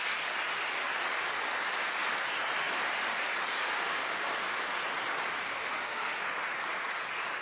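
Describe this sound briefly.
Audience and jury applauding.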